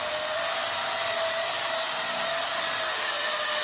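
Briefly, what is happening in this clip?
Electric motors and propellers of a small quadcopter drone.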